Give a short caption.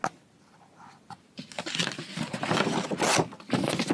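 Paper packaging rustling and crinkling as it is handled.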